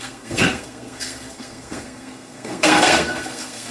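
A drinking glass being handled and set down: two knocks, a small one about half a second in and a louder one about three seconds in, over a steady low hum.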